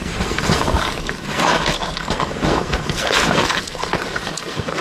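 Light, irregular splashing and sloshing of lake water at a rocky shoreline, starting as a small bass hits the surface on its release.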